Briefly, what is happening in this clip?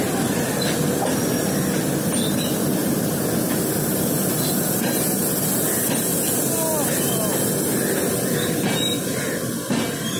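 Passenger coaches of an arriving express train rolling slowly past, wheels rumbling and knocking over rail joints.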